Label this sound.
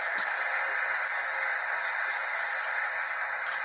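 applause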